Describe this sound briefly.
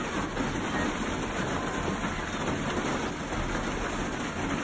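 Hail pelting a school bus's roof and windows: a loud, steady, dense noise with no letup.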